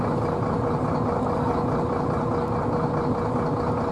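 Large engine idling steadily, a constant hum with an even drone underneath.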